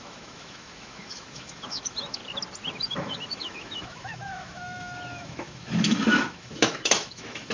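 Birds chirping in quick, high notes, with a held two-note call in the middle. Near the end come a loud rustling burst and a few sharp knocks.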